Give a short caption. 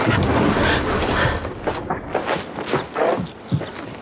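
Hurried rustling and knocking of clothes, bedding and cupboard contents as two people scramble about inside a caravan.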